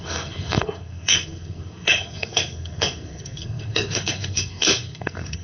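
A dozen or so sharp, irregular metallic clicks and taps as the gearshift shaft of a motorcycle engine is fitted into the crankcase by hand.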